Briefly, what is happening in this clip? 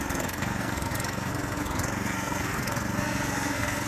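STIHL MH 700 power tiller's single-cylinder four-stroke petrol engine running steadily on its first start after assembly.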